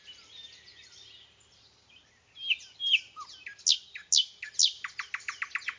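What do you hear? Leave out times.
Nightingale singing: phrases of rapid repeated notes and short whistles, each ending in a fast, dense trill. There are about four phrases.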